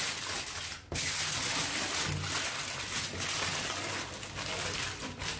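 Aluminium foil crinkling and rustling as hands fold and crimp it into a sealed pocket, with a brief pause about half a second in.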